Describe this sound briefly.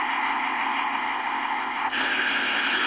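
1/14-scale Tamiya Mercedes-Benz Actros RC truck driving, a steady engine-like drone with motor whine.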